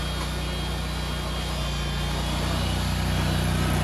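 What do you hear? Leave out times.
Scag Tiger Cat II zero-turn mower engine cranked and started: a few faint knocks.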